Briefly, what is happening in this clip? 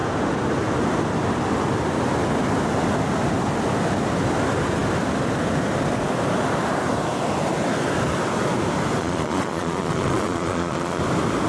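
Rushing mountain creek tumbling over boulders: a loud, steady rush of white water.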